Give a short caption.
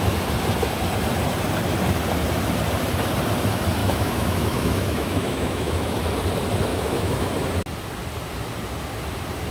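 Zealand Falls: water cascading over granite ledges and boulders, a steady rushing roar.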